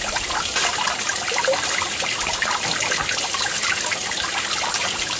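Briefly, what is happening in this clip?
Water trickling and splashing into a small pond, with scattered small clicks and knocks.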